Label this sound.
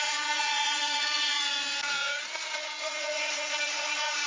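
oscillating multi-tool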